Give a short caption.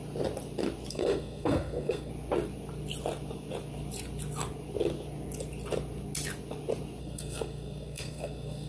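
Close-up mouth sounds of a person biting and chewing something crunchy.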